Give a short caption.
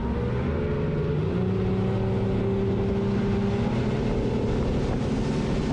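250 hp outboard motor pushing a boat up to speed.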